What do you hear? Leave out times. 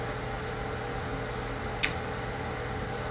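Steady background hum of a small room.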